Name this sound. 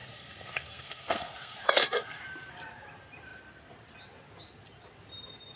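birds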